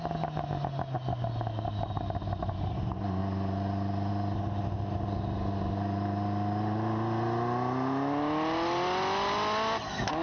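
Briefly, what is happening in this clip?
Ferrari F40's twin-turbo V8 through a Tubi Style exhaust, driven hard on a track.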